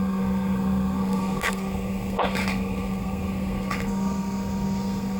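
A steady electrical mains hum from the test bench, with three short clicks and knocks from handling, about one and a half, two and a half and four seconds in; the middle one is the loudest.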